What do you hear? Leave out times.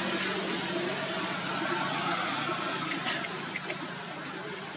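Insects droning steadily, with a constant high whine over a soft hiss.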